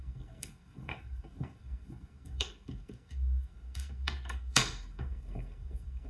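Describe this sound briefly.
Irregular small clicks and taps of a precision screwdriver and fingers working tiny screws out of a MacBook's metal top case. A few clicks are louder than the rest.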